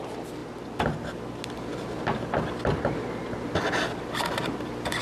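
Light handling sounds of latex caulk being applied to and pressed into a hole in foam: scattered small clicks and soft rubbing over a faint steady hum.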